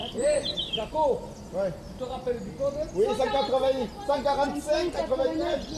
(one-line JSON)
{"title": "La Couarde-sur-Mer, France - Abandoned camping", "date": "2018-05-20 18:00:00", "description": "Into an abandoned camping, which was very-very severely flooded in 2010, the excited European Goldfinch is singing on the top of a tree, near the old closed entrance of the camping.", "latitude": "46.21", "longitude": "-1.47", "altitude": "3", "timezone": "Europe/Paris"}